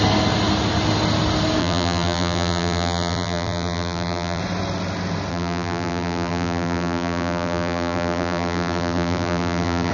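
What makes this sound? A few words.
combine engine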